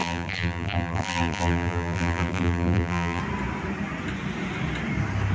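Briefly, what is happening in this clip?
Steel hand hammer striking the yoke of a Maruti Suzuki Eeco propeller shaft on an anvil block as a new universal-joint cross is knocked into place.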